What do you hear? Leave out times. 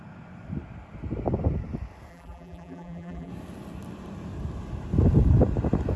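Case IH Quadtrac tractor's engine running close by, with knocks and rustle on top, loud and uneven for a while.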